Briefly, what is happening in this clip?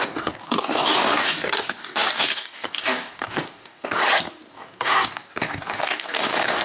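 Crinkling and tearing of plastic wrap and foil as a 2017 Bowman Chrome hobby box is unwrapped and its foil card packs are handled and torn open, in irregular handfuls with short pauses.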